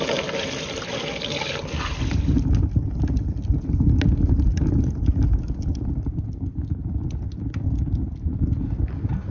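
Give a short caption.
A large aluminium pot set down on a wood stove with two knocks.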